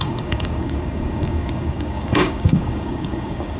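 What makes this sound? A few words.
lock pick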